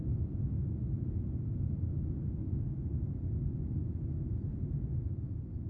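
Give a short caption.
Cabin sound of a Boeing 787-8 on its takeoff roll and lift-off: a loud, steady rumble of the engines at takeoff thrust.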